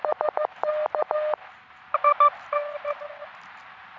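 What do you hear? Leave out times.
Morse code (CW) tones from a QRP transceiver.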